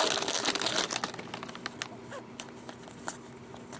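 Foil trading-card pack being torn open and crinkled for about the first second, then faint scattered clicks and rustle as the cards are handled.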